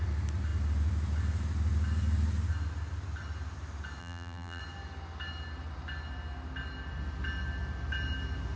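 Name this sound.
locomotive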